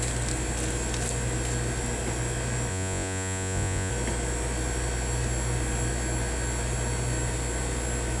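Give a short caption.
Steady low electrical hum with faint thin higher tones, unchanging throughout.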